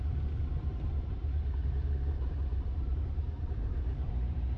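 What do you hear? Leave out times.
A road vehicle's engine running while driving, over a deep steady drone, its pitch rising and falling as the revs change.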